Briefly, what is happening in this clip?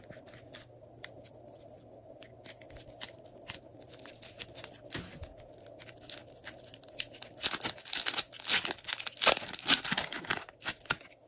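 Slime being squeezed and worked by hand in plastic piping bags.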